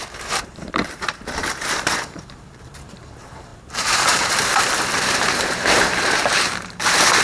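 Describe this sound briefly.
Black plastic trash bags rustling and crinkling as they are handled and dug through, with sharp knocks and clicks scattered among them.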